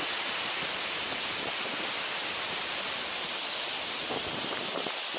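Ōko-no-taki waterfall falling into its plunge pool: a steady rushing hiss of falling water. A few faint clicks come near the end.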